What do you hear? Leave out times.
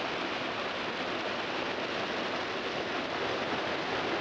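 Mountain stream pouring down a small cascade over boulders: a steady, unbroken rush of falling and splashing water.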